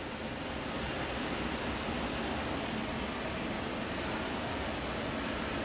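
A steady, even hiss of background noise with no distinct knocks or clicks.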